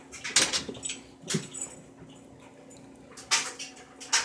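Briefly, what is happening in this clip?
A puppy's paws scuffling and padding on carpet as it chases and pounces, in irregular bursts of quick scratchy clicks.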